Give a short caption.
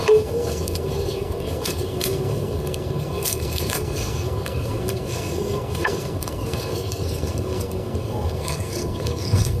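Bushcraft knife and split wooden kindling sticks being handled, giving scattered sharp clicks and short scrapes of blade and wood.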